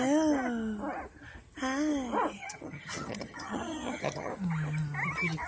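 Ten-day-old Doberman puppies whimpering: a few drawn-out whines that rise and fall in pitch, one at the start, another about one and a half seconds in, and a lower, steadier one near the end.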